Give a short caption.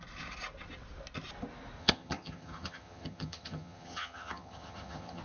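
Handling noises from a plastic outlet-cover box being fitted over a wall socket: scattered small clicks, taps and scratchy rubbing as it is pressed onto the wall and a power plug is pushed into the socket.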